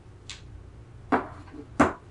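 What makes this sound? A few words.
handling noise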